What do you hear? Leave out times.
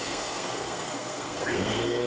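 Eureka Express canister vacuum with its powerhead running on carpet, a steady motor hum with a brushroll whir.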